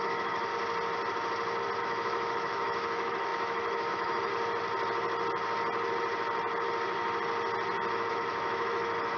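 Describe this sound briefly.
Metal lathe running steadily with its chuck spinning, a steady mechanical whine over a rushing noise.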